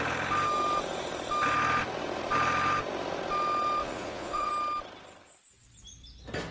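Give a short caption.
Tractor engine running steadily.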